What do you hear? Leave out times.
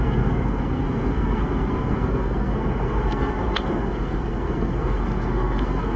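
Double-stack container freight train rolling away, a steady low rumble of wagons on the track that slowly fades as the brake van recedes, with a few brief sharp clicks from the wheels and rails.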